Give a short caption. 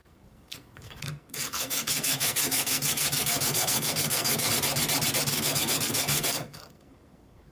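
Abrasive sanding sponge rubbed rapidly back and forth on the steel blade of an old hand-operated hair clipper, in several bursts.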